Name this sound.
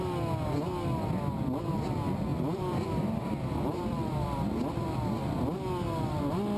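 motocross bike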